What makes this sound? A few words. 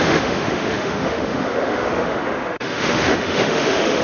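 ocean surf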